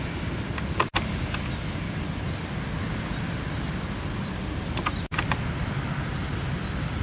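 Rural outdoor ambience: a low wind rumble on the microphone, a run of small bird chirps about halfway through, and a steady high insect whine. The sound cuts out briefly twice, with a click at each break.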